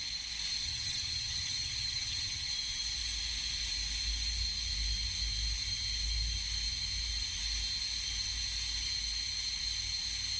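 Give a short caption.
SEPECAT Jaguar's Rolls-Royce Turbomeca Adour turbofans running on a ground run: a steady high-pitched whine over a deep rumble.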